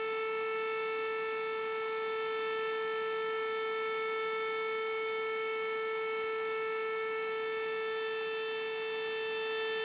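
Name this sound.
siren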